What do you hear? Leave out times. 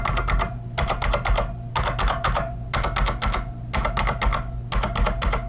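IBM Model M buckling-spring keyboard (part number 1391401, buckling spring over membrane) being typed on: loud, sharp clacks in fast runs broken by short pauses.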